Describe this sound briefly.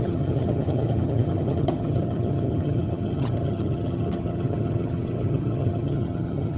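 Small Rollo Elf lathe running steadily, driven through a Sturmey-Archer three-speed hub gear with a gear-driven leadscrew: a steady motor hum with gear whir.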